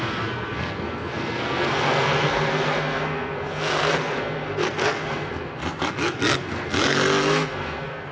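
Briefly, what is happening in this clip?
Monster truck's supercharged V8 engine revving hard in repeated bursts, its pitch rising with each throttle blip, over steady arena noise.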